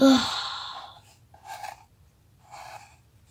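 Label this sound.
sigh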